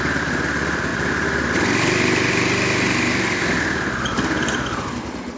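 The Briggs & Stratton 675 series 190cc engine on a Craftsman walk-behind trimmer running. Its speed rises a little about one and a half seconds in, as the newly fitted throttle control is worked, then the engine winds down and stops near the end.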